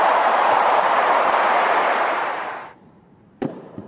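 Tennis crowd applauding and cheering after a point won, dying away after about three seconds. Near the end, a single sharp crack of a racket striking the ball as the next point begins.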